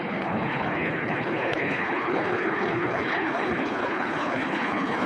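Boeing 737-9 MAX's CFM LEAP-1B turbofan engines on low approach, passing close overhead: a loud, steady jet rush that grows a little louder about half a second in, with a tone sliding down in pitch in the second half as the aircraft goes by.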